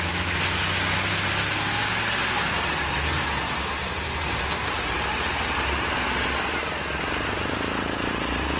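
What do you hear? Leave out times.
Heavy diesel engines of a LiuGong B160C bulldozer and dump trucks running at work, the engine note rising and falling with load. A reversing alarm beeps steadily.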